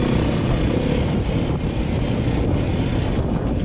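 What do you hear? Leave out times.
Dirt bike engine running as the bike rides along a sandy trail.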